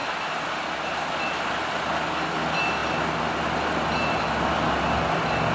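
Granite Rock Company #10, a small 0-6-0 tank steam locomotive, drifting in with its train: a steady rumble and hiss that grows louder as it approaches.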